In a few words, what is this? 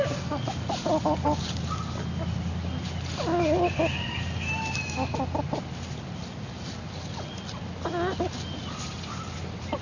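chickens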